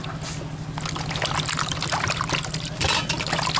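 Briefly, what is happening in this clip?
Water splashing and sloshing in a metal bowl as peeled potatoes are washed by hand, with a few louder splashes.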